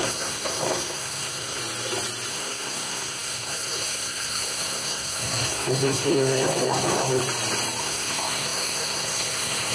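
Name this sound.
faucet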